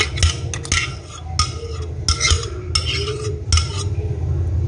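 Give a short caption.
Metal spoon scraping and clinking against a glass bowl in a quick run of sharp clinks as thick mango custard is scraped out of it. A couple of further clinks follow.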